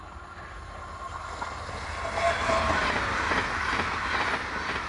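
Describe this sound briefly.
A train passing at speed along the track.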